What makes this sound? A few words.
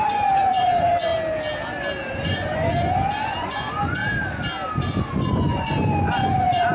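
siren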